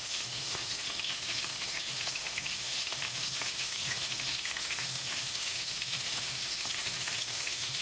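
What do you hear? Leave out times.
Betel-leaf-wrapped minced pork rolls (chả lá lốt) frying in hot oil in a pan, a dense steady sizzle full of fine crackles, as chopsticks turn them.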